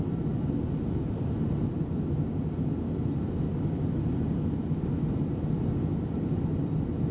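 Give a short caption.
Steady jet airliner cabin noise during the climb after takeoff: a continuous drone of engines and rushing air, heaviest in the low range.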